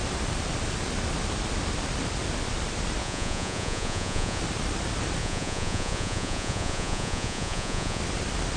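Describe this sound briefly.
Steady hiss of an open microphone's noise floor, like static.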